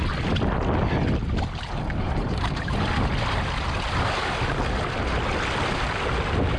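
Wind buffeting the microphone over the rush and splash of water against a windsurf board under sail.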